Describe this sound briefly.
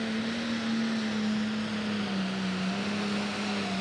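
Pro Stock pulling tractor's turbocharged diesel engine running flat out while it drags the weight sled.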